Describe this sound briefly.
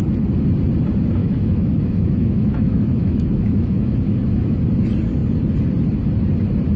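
Steady low rumble of a jet airliner heard from inside the cabin, engines and airflow noise, as the plane descends on approach to land.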